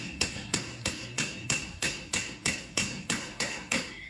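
Steady hammer blows on a Royal Enfield Himalayan's rear axle, driving it through the swingarm and wheel hub: about three sharp ringing metal strikes a second, a dozen or so, stopping near the end.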